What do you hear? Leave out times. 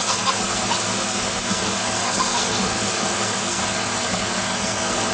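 Harbor Freight mini touch-up spray gun hissing steadily as its compressed air atomizes paint onto a steel wheel, with a steady hum underneath.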